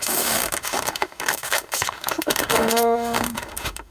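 Stiff clear plastic blister packaging crinkling and crackling as it is handled and flexed, in quick irregular clicks. About three seconds in a short steady hum-like tone sounds under it.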